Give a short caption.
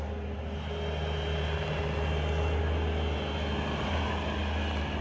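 Bobcat compact track loader's diesel engine running steadily as it clears snow.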